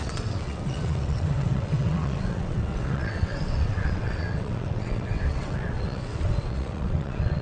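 Low steady rumble of city and rail traffic, with faint high-pitched squeals from rail wheels coming and going.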